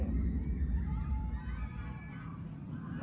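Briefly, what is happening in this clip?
Indistinct outdoor voices and chatter, not close to the microphone.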